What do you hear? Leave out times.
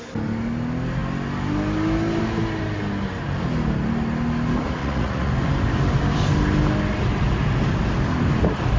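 Lexus IS 250's 2.5-litre V6 accelerating, heard from inside the cabin, its pitch climbing and dropping back several times, with its primary catalytic converters removed.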